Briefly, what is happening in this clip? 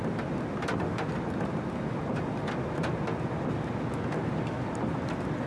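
Steady rain noise with a low rumble and scattered sharp crackles of drops.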